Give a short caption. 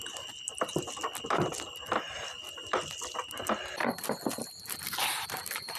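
Wet chewing and lip-smacking while eating rice by hand, with fingers squishing and mixing rice and dal on a steel plate, in short irregular smacks and clicks.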